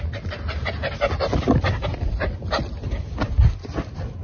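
Dog panting in quick, short breaths, with a low thump about three and a half seconds in.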